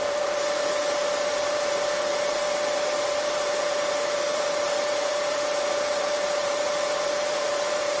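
Hair dryer running steadily: an even rush of air with a steady whine under it.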